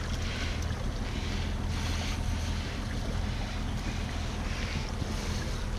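Steady low drone of a boat's outboard motor running at trolling speed, mixed with gusting wind noise on the microphone and water washing against the hull.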